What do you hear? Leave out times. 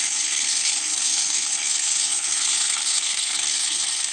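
Small electric motor in a Meccano model helicopter running steadily, spinning the main and tail rotors with an even, high-pitched whir.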